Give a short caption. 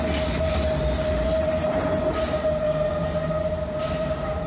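London Underground S-stock train pulling out of the platform: wheels clicking over the rail joints under a steady high whine.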